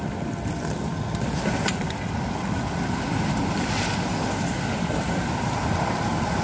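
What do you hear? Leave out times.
Heavy diesel engines of big wheeled tractors and a truck running as they work through overflow water on river ice.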